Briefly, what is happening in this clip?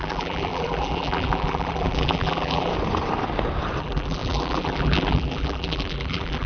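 Mountain bike rolling over a stony dirt and gravel trail: tyres crunching over loose stones, with frequent knocks and rattles from the bike over bumps, under a steady rush of wind on the microphone.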